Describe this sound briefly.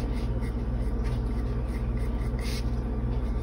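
Small flat paintbrush stroking and dabbing acrylic paint onto a wood panel: soft, irregular scratchy brush strokes, over a steady low hum.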